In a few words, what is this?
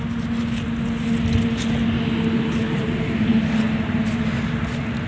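motor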